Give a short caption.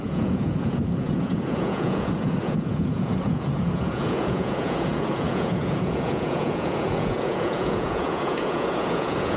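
Steady rain falling on a ribbed tin roof, a dense even hiss of drops on the metal.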